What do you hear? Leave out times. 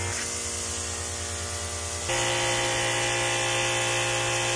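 Electric-motor-driven high-pressure misting pump running steadily with a hum, over the hiss of fog nozzles spraying.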